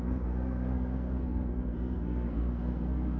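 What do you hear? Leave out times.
Motorcycle engine running at a steady cruise.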